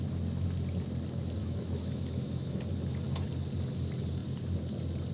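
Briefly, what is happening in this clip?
Twin engines of a Yamaha 242 Limited jet boat idling in gear, a steady low drone, with a rushing noise of wind and water over it as the boat manoeuvres at idle speed.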